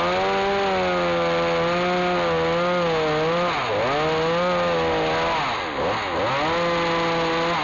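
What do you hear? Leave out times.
A two-stroke chainsaw runs at high revs as it cuts into a squared timber beam.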